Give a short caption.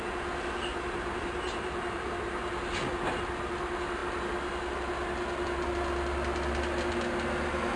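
Sounder commuter train of bilevel coaches pulling out of the station.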